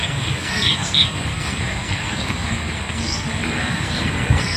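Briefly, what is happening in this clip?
Small birds chirping in short repeated calls, often in pairs, over steady low outdoor background noise.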